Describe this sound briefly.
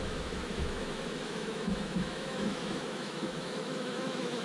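Carniolan honeybees buzzing steadily over an open hive during an inspection.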